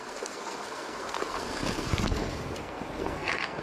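Shallow creek water running over a riffle, with wind buffeting the microphone and a few knocks and thumps around the middle.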